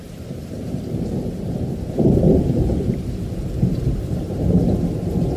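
Low rumbling noise fading in, with a louder swell about two seconds in and smaller ones later.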